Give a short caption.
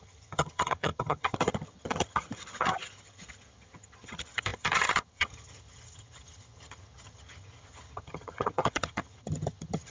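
Manual building work.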